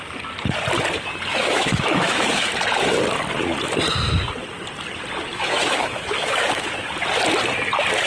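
Footsteps wading through shallow floodwater: repeated splashing and swishing of water that swells and fades with each step, roughly once a second.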